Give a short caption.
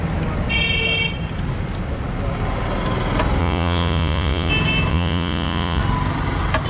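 Roadside traffic noise, a steady rumble of passing vehicles.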